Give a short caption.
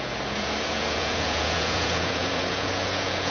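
Daewoo Lynx 200A CNC lathe spindle and hydraulic three-jaw chuck spinning up, running at speed and spinning down.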